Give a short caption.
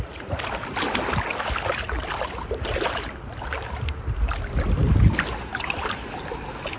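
Shallow seawater lapping and sloshing, with wind gusting on the microphone in low rumbles.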